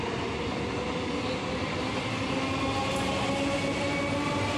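Electric multiple unit suburban train running along the platform, its coaches rolling past with a steady loud rumble of wheels on rail. Over it the traction motors whine, the whine slowly rising in pitch as the train gathers speed.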